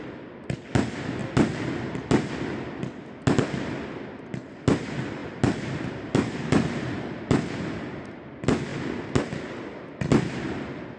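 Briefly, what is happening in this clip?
A Vicious Dog 36-shot consumer fireworks cake firing in rapid succession.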